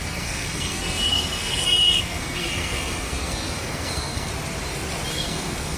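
Steady low traffic rumble along with the even sizzle of mirchi bajji (battered green chillies) deep-frying in a large wok of hot oil.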